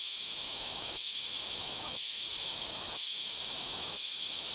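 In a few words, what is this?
bird flock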